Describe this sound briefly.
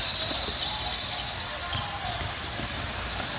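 Basketball game sounds: the ball bouncing on the court, a few high sneaker squeaks, and a steady background of players' and spectators' voices around the hall.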